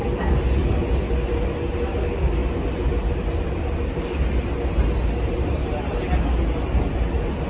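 Underground railway station platform: a steady low rumble and hum of a train in the subway tunnel, with a brief high hiss about three and a half seconds in and people talking.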